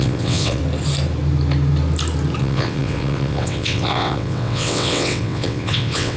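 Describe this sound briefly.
A person chewing a mouthful of steamed pork momo dumpling, with short, wet, irregular smacking clicks of the mouth.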